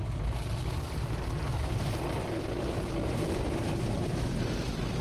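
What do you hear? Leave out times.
Automatic car wash heard from inside the car cabin: water jets spraying and brushes scrubbing over the windshield and body, with a steady low rumble.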